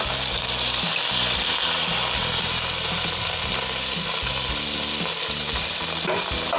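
Olive oil and butter sizzling steadily in a stainless steel pan as browned, flour-dusted chicken breasts are lifted out with tongs, with a few sharp clicks near the end.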